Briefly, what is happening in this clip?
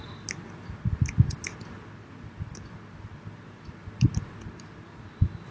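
Keystrokes on a computer keyboard: scattered, irregular clicks of typing a short command.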